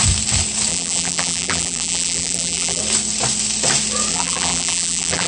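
Fried rice with bacon sizzling in a ceramic-coated frying pan while a wooden spatula stirs it, with repeated scrapes and taps of the spatula against the pan.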